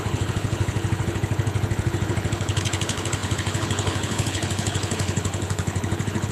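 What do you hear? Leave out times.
Scooter engine idling steadily.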